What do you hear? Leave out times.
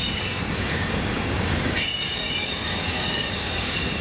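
Freight train of covered hopper cars rolling past: a steady rumble of wheels on rail, with high-pitched wheel squeal.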